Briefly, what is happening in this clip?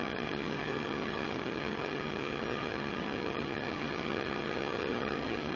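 Container freight train passing: loaded intermodal flat wagons rolling by on the rails with a steady, even wheel-on-rail noise.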